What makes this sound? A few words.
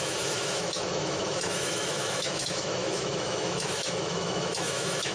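medical laser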